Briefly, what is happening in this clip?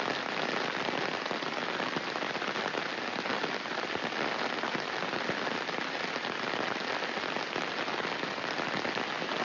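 Heavy rain falling steadily, a dense, even patter of countless drops.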